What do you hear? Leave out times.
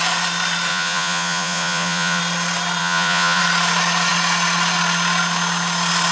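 Small electric motor and gear train of a battery-operated tin toy whirring steadily as it runs through its motions, with the level swelling and easing as the actions change and a few sharp clicks along the way.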